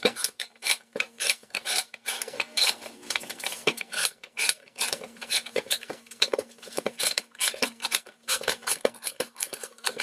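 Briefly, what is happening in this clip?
Old rusty forged bench vise being wound open by its handle: a continuous run of dry metallic clicks, rattles and scraping from the screw and the loose handle.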